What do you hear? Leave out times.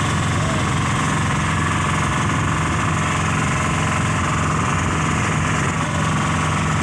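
Engine of a motorized bangka outrigger boat running steadily at cruising speed, an even drone that does not change, with water splashing along the hull.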